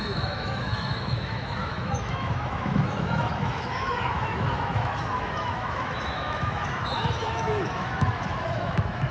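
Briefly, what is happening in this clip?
Indoor basketball game sounds: the ball bouncing on a hardwood court, many short sneaker squeaks, and players and spectators calling out, all over the ring of a large hall.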